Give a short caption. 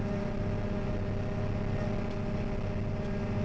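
Tractor and the trailed Elho Cobra 7710T forage harvester running steadily under load while chopping grass, heard from inside the tractor cab. A loud, even drone carries two steady whining tones.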